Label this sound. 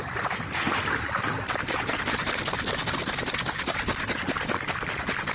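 water splashing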